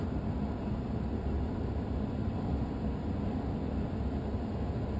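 Steady low rumble with an even hiss of outdoor background noise, unchanging and with no distinct event.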